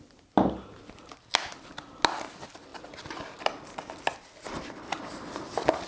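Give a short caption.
A small cardboard speaker box being opened by hand and the speaker in its wrapping pulled out.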